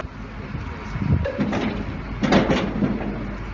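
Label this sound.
piling rig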